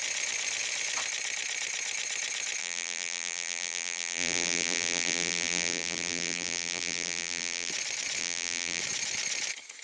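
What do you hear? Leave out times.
Single-cylinder vertical model steam engine running fast, with rapid, even exhaust beats and hiss.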